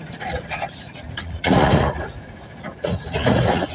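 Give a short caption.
Automated side-loader garbage truck emptying a trash cart: its engine and hydraulic lifting arm run while the cart is raised, tipped and set back down.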